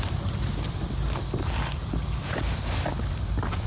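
Scattered light footsteps and scuffs on sandy ground around a tent laid out on the ground, over a steady high-pitched insect chorus.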